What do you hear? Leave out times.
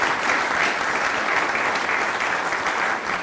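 Audience applauding, the clapping dense and steady.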